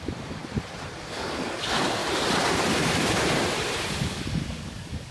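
Ocean surf on a beach: a wave breaks and washes up about two seconds in, swelling to a loud hiss and fading over a couple of seconds. Wind buffets the microphone throughout with a low rumble.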